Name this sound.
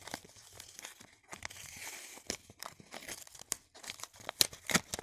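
soap wrapper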